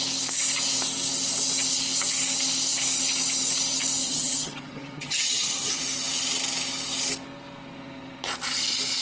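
120-grit sandpaper hissing against a small wooden turning spinning on a wood lathe, over the lathe's steady motor hum. The hiss stops twice, briefly about halfway through and for about a second near the end, as the paper comes off the wood.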